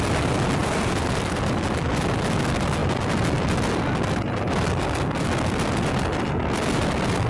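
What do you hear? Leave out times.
Steady, loud running noise of a moving train, with wind buffeting the microphone.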